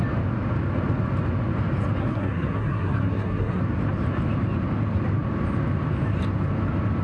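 Steady, loud low rumble inside the cabin of the Shanghai Transrapid maglev train travelling at about 430 km/h, its top speed.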